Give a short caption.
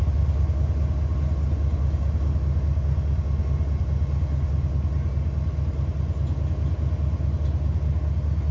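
Indian Railways diesel goods locomotive's engine running steadily with a deep rumble as the train slowly pulls away.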